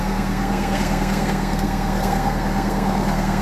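Narrowboat engine running steadily with a fast, even beat.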